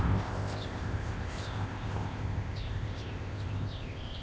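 Outdoor ambience: a steady low rumble under a soft even hiss, with faint, scattered bird chirps and a short high whistled note near the end.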